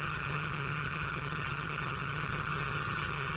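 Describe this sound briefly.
Nanchang CJ-6A's nine-cylinder radial engine and propeller running steadily, heard inside the cockpit while the aircraft rolls along the ground.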